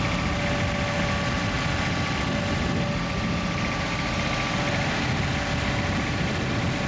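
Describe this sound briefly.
Kubota B21 compact tractor-loader-backhoe's three-cylinder diesel engine running steadily as the tractor drives along.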